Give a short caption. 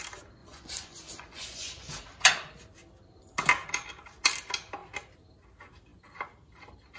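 Irregular metallic clinks, taps and short scrapes of parts and tools being handled inside a Chrysler A-904 automatic transmission's aluminium case during teardown.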